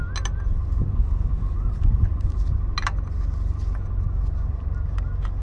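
Two sharp metallic clinks of an open-end wrench on a diesel fuel line fitting as it is snugged tight, over a steady low rumble.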